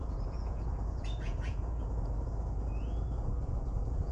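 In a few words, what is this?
nestling bird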